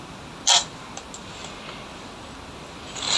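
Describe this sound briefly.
Mostly quiet.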